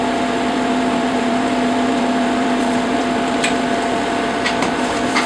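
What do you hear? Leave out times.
Steady electrical hum with several higher overtones, over a faint hiss, with a few faint ticks.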